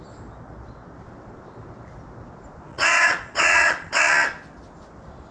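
Carrion crow giving three loud, harsh caws in quick succession, about halfway through.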